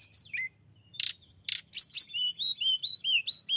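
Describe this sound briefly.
Male hill blue flycatcher (tledekan gunung) singing nonstop: long runs of high, quick whistled phrases with rising and falling glides and rapid trills, broken only by brief pauses.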